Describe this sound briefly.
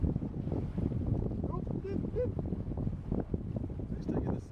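Wind buffeting the camera microphone out on open water, a heavy, uneven low rumble, with faint distant voices a couple of times.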